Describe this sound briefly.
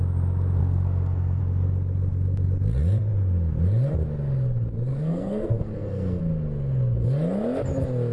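Nissan Skyline R33 GTS-T's turbocharged RB25 straight-six, breathing through a custom turbo-back exhaust with an HKS Titan muffler. It idles steadily.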